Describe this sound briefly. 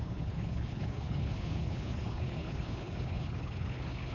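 Steady low rumble of road traffic.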